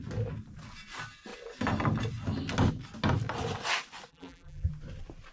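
Workshop handling noise as a wooden transom board and a transom template are worked against a boat hull: scattered knocks and scrapes, with a few sharp clunks about halfway through.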